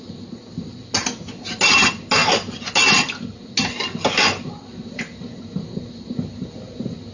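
A metal fork stirring melted margarine in a small glass bowl, clinking and scraping against the glass in a quick run of strokes. The strokes start about half a second in and stop just past halfway.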